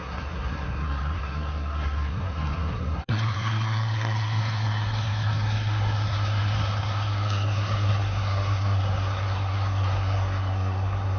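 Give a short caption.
Dutra D4K's Perkins 6.354 six-cylinder diesel engine running steadily under load, pulling a disc harrow through ploughed soil.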